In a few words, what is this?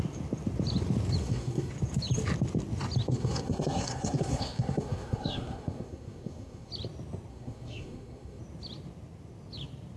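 horse hooves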